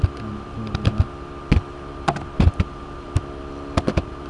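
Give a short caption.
Keystrokes on a computer keyboard while code is typed, irregular clicks coming in short runs with pauses between, over a faint steady hum.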